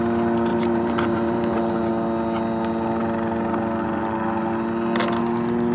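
Steady machine hum at one unchanging pitch, with a few faint clicks from a screwdriver working at the model airplane's engine.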